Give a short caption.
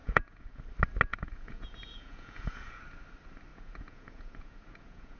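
Wind buffeting the action-camera microphone and road rumble while riding a bicycle along a paved road.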